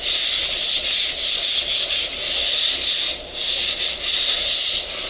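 Whiteboard eraser wiping a whiteboard: a rapid run of back-and-forth rubbing strokes, about two to three a second, that stop near the end.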